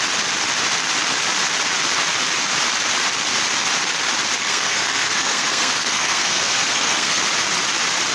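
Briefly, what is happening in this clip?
Heavy monsoon downpour: a dense, steady hiss of rain falling on a wet road and pattering on an umbrella overhead.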